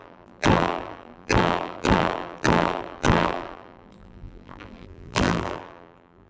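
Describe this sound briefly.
Armscor 1911 pistol in .45 ACP firing seven single shots, each a sharp crack that trails off in a short echo.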